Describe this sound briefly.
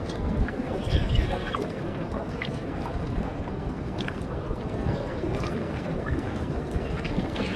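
Choppy river water lapping and splashing against the bank close by, with gusts of wind buffeting the microphone in low rumbles several times.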